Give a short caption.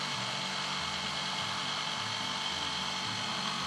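DeWalt DW333K 701 W jigsaw running at full speed with pendulum action off, its blade cutting a tight curve through a 45 mm construction timber beam, along and across the grain. Steady motor whine under load.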